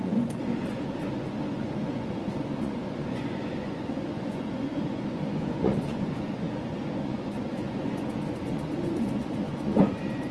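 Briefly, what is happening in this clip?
A GO Transit commuter train in motion, heard from inside the passenger coach.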